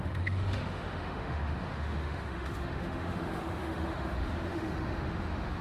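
Steady outdoor background noise with an uneven low rumble, and a sharp click right at the start.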